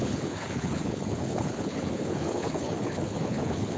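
A mass of small tuna (tulingan) thrashing and splashing in a fishing net at the surface, a dense, steady, crackling patter of water.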